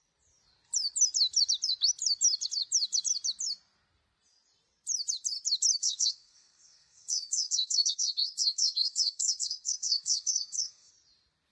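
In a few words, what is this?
white-eye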